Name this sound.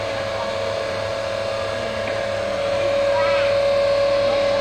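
boat motor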